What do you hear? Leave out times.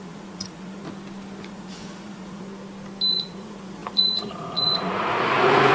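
A fork beating egg mixture in a glass bowl.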